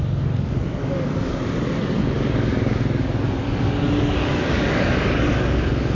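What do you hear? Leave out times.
Busy street traffic: motorbike engines passing in a steady stream over a constant low rumble.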